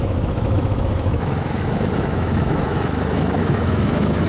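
Adventure motorcycle wading through a river crossing: engine running steadily under load, with water splashing and rushing against the bike. The sound turns brighter about one and a half seconds in.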